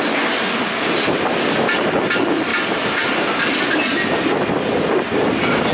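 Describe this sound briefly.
A train running on the rails: a steady rumble with a run of sharp wheel clicks over the rail joints.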